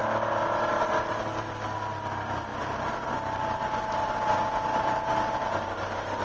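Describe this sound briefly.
1988 Porsche 911's air-cooled flat-six heard from inside the cabin, pulling through slow corners, its pitch rising and falling with the throttle.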